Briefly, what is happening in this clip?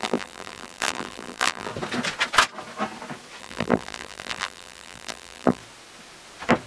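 Nail gun firing nails into a wooden frame.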